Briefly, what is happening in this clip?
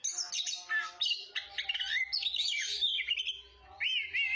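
Oriental magpie-robin (kacer) singing loudly and without a break: a rapid, varied stream of clear whistles and quick rising and falling sweeps.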